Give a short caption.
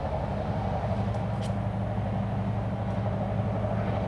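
EJ&E SD38-3 diesel road-switcher locomotive approaching slowly with a string of hopper cars, its diesel engine running with a steady low drone over rolling wheel and rail noise.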